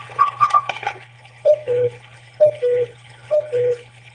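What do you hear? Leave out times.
Hubert Herr cuckoo quail clock tripped by hand to run its top-of-the-hour sequence. After a few quiet ticks.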